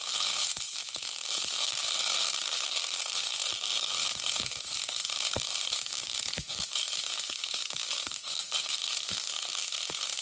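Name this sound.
welder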